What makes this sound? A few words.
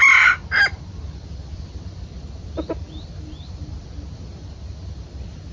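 rooster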